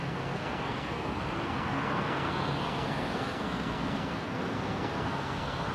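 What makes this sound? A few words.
jet airliner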